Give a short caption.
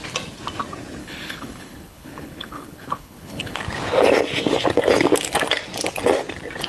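Close-miked raw red prawn being pulled apart and peeled by hands in plastic gloves, the shell crackling and clicking.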